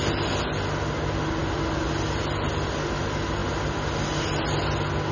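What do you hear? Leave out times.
Probatone P12 Series 2 coffee roaster running: a steady mechanical hum and rush.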